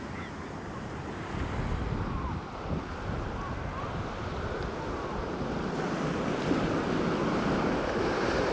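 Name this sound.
ocean surf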